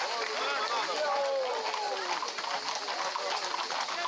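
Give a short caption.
Hooves of a group of Camargue horses clattering on asphalt at a walk, with crowd voices over them.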